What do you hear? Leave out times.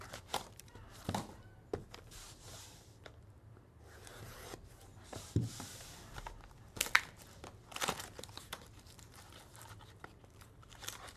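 Foil-wrapped trading card packs being torn open and crinkled by hand, with the cards handled: scattered sharp tears and rustles.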